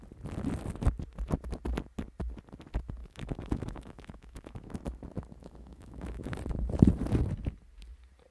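Fingertips rubbing and tapping on a microphone wrapped in plastic cling film and smeared with white cream, heard right at the microphone: crinkling plastic with many small crackles over a deep rumble of handling. It quiets about a second before the end.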